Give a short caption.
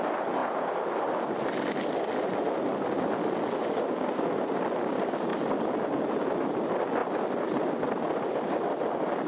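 Steady loud rushing of wind on the microphone mixed with skis sliding over snow as the filming skier moves down the slope.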